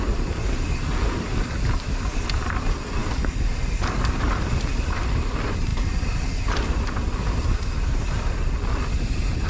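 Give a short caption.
Wind buffeting the microphone as a mountain bike rolls fast down a dirt trail, with tyre noise and frequent clattering knocks from the bike over bumps.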